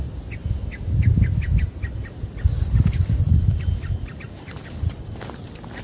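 Steady high-pitched insect drone with a run of short, quick bird chirps over it, and low uneven thuds of footsteps through the undergrowth.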